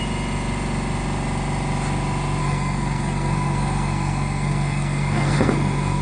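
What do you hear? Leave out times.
Automatic ABS sidewall milling machine for snowboards running with a steady mechanical hum.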